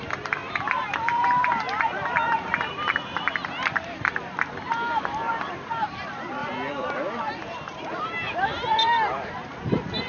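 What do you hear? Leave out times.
Indistinct voices of spectators and players at a soccer match, calling out and chattering across the field.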